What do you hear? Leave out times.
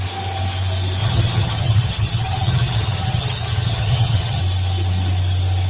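Hino 500 truck's diesel engine pulling a laden truck uphill: a steady, loud low drone that holds an even pitch, over a haze of road noise.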